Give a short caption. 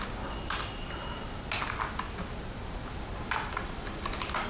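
Computer keyboard typing: separate, irregularly spaced keystroke clicks over a steady low background noise.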